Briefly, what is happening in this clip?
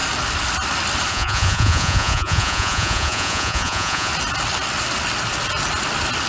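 Beef and green-banana stir-fry simmering in a frying pan on a portable gas stove: a steady, faint sizzling hiss.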